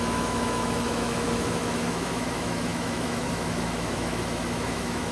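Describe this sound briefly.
1983 Whirlpool heat pump outdoor unit running with a steady compressor and fan hum.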